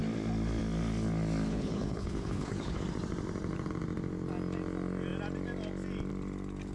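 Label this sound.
engine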